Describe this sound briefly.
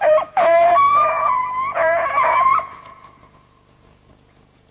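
Beagle hounds baying on a rabbit hunt.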